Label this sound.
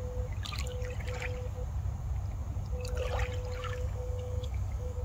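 lapping water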